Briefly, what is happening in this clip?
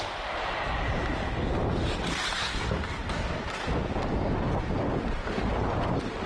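Ice hockey skates scraping and carving the ice.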